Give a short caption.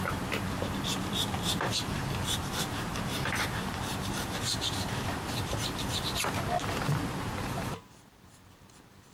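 A knife blade paring the edge of a leather piece against a metal bench top.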